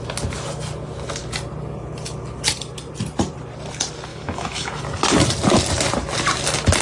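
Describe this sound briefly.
Crinkling and tearing of wrapping as a trading-card hobby box is opened and its foil packs handled. A few scattered taps come first.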